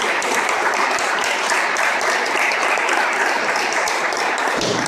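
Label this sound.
applause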